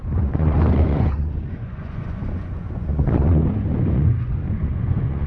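Airflow of paragliding flight rushing over the microphone: loud wind noise that swells and eases in gusts, strongest about half a second in and again near the end.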